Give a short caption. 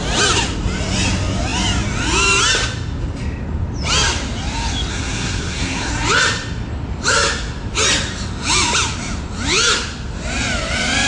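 A GEPRC Cinelog35 cinewhoop's brushless motors and ducted propellers whining in repeated short surges, the pitch rising and falling as the throttle is punched and eased off.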